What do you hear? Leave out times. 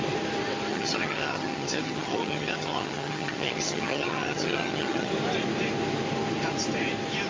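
A tour boat's engine running with a steady low drone and a thin steady whine, under the murmur of passengers' voices.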